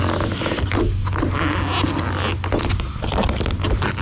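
Printed vinyl wrap film being peeled by hand off a trailer panel: a ragged, irregular crackling as the adhesive lets go. A steady low hum runs underneath.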